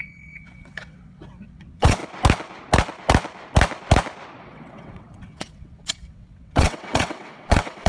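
A shot-timer beep, then a semi-automatic pistol fires six quick shots in pairs, falls silent for about two and a half seconds apart from two faint clicks, and fires six more in pairs. This is the El Presidente drill: two shots on each of three targets, a magazine reload, then two more on each.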